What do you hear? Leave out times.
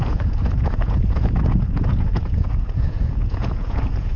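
Mountain bike descending loose, rocky singletrack: wind buffeting the camera microphone, with tyres crunching over stones and the bike rattling in quick clicks and knocks.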